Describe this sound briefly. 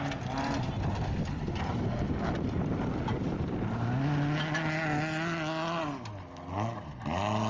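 Rally car engine revving hard on a gravel slalom course, its pitch climbing and falling as the driver accelerates, lifts off and shifts.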